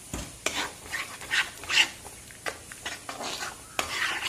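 Spatula stirring thick spinach paste with cream in a nonstick kadhai: a run of short, evenly spaced stirring strokes, about two or three a second.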